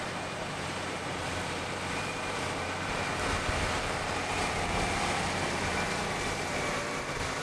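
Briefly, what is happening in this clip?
Case IH Puma tractors' diesel engines running steadily under load while pulling reversible ploughs, gradually getting louder.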